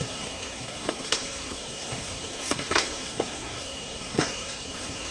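Plastic squeegee pressing an adhesive PEI sheet down onto a steel flex plate, giving a handful of short sharp scrapes and clicks at irregular intervals over a steady background hum.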